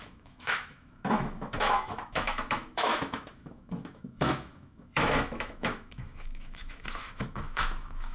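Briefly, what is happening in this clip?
Trading-card boxes, packs and metal card tins being handled on a glass counter: a string of sharp knocks and taps, with rustling and tearing of card packaging between them.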